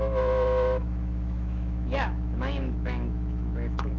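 A boy's wordless vocalising: a held hummed note for about the first second, then short sliding voice sounds about two to three seconds in. A steady low electrical hum from the microphone runs underneath.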